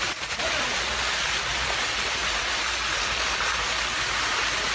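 Steady hiss of falling, splashing water, with a low rumble underneath. A few faint high ticks right at the start.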